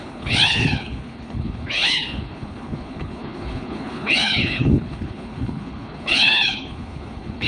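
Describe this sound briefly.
Indian ringneck parakeet calling over and over.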